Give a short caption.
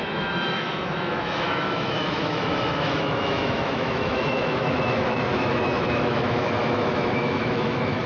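Jet airliner flying overhead.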